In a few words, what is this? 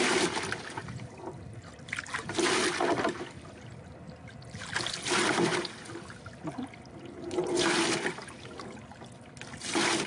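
pouring water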